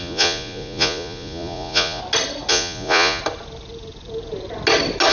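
Hammer tapping the front wheel axle of a Honda Click 110 scooter through the hub to seat it. About nine sharp metal taps come in irregular groups with a pause near the middle, each leaving a short ring.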